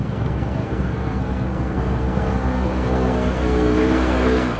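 Side-by-side UTV engine running hard as the machine pulls through deep mud, building to its loudest about four seconds in, then backing off just before the end.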